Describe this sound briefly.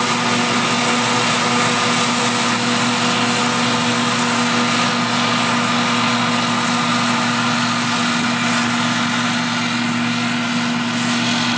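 John Deere S550 combine harvester running under load while cutting and threshing wheat: a loud, steady machine drone with a strong low hum over a hiss.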